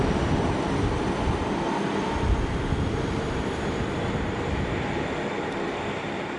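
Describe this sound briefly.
Matterhorn Gotthard Bahn train with a Deh 4/4 electric baggage railcar running past and away on metre-gauge track: wheels rumbling and knocking on the rails, with faint whining tones, the whole sound slowly fading as it recedes.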